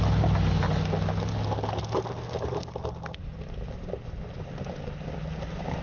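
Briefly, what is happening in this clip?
Mercedes-AMG G63's twin-turbo V8 engine pulling off-road, its note rising and falling several times as the driver gets on and off the throttle, with tyres running over loose gravel.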